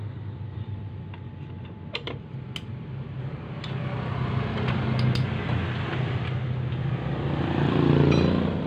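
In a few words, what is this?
impact wrench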